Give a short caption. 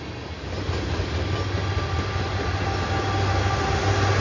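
Freight train's diesel locomotive sounding its air horn.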